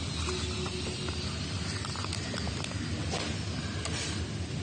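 Stiff craft paper being folded and pressed by hand: light rustling with scattered sharp clicks, over a steady low background hum.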